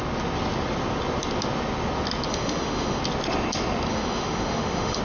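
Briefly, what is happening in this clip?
Scattered light clicks and taps of small plastic and metal steering-kit parts being handled and fitted together by hand, over a steady low background noise.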